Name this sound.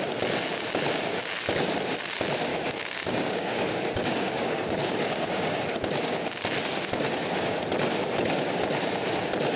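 fireworks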